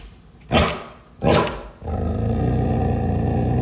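A large shaggy dog gives two short barks about three-quarters of a second apart, then a steady low growl for the last two seconds.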